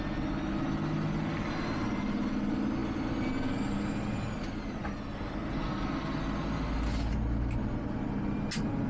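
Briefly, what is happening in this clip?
Heavy-truck diesel engine of a Peterbilt 389 running at low speed, heard from the cab, its note rising and falling.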